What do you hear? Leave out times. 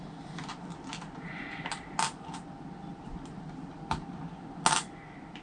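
Small plastic Lego pieces clicking and clattering as they are picked up, sorted and set down by hand on paper over a table, in sparse irregular ticks with a few brief rustles.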